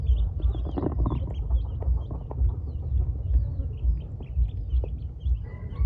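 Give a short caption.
A crowd of Pekin ducklings peeping, with many short high chirps overlapping, while their bills dabble in a bowl of water, over a steady low rumble.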